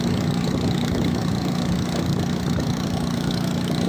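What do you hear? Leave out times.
Small engine of a wooden river longboat running steadily under way.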